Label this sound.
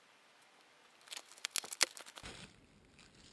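packaging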